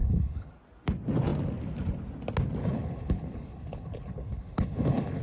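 Fireworks display: four loud sharp bangs of exploding aerial shells, one to two seconds apart, with smaller pops and a rolling rumble of echo between them.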